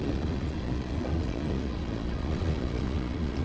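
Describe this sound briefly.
BNSF freight train of coal hopper cars rolling steadily past: a continuous rumble with the clatter of steel wheels on the rails.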